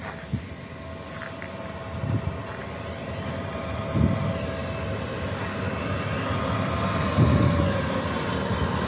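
Electric locomotive hauling passenger coaches, approaching and growing steadily louder: a steady whine from its motors and fans over the rumble of wheels on rail. The whine drops a little in pitch about three quarters of the way through as the locomotive draws level, and wind gusts buffet the microphone a few times.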